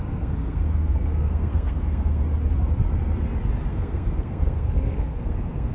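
Steady low rumble of city road traffic, cars and buses running on a busy multi-lane road.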